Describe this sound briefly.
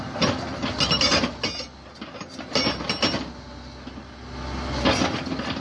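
SHS S50 hydraulic breaker on an excavator hammering rock.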